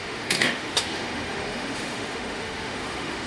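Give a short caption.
Cutlery clinking and scraping on plates over a steady background hum.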